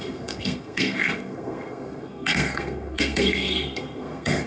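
Fork and knife clinking and scraping against a plate while noodles are being picked up, with several sharp clinks, some in close pairs.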